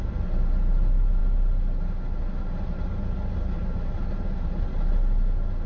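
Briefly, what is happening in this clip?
Parked car's engine idling with a steady low hum, heard from inside the cabin.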